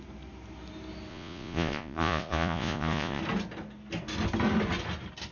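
Excavator engine running under load as its bucket digs into rocky ground, with loud scraping and clattering from the bucket coming and going several times.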